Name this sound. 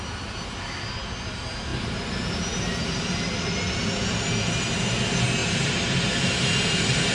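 helicopter engine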